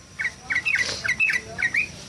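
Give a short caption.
Yellow-vented bulbul (trucukan) singing.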